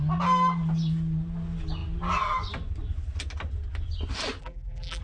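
Domestic chickens clucking in short calls, with scattered light knocks.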